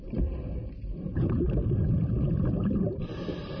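Scuba diver breathing through a regulator underwater: exhaled bubbles gurgle and crackle for about two seconds, then a short hiss of inhalation comes near the end.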